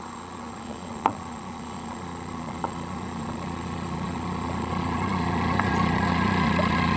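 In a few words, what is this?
motorcycle engine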